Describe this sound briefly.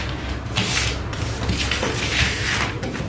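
Pattern paper rustling and sliding as it is handled.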